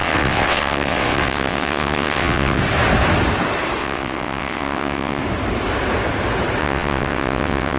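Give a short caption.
Jet engines of an Asiana Airlines Airbus A350 on landing.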